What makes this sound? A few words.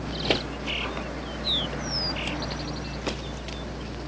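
birds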